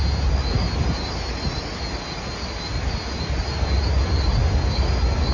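Outdoor ambience on a golf course: a steady, wavering high insect trill over a low wind rumble on the microphone, with a short click at the start and a few short clicks near the end.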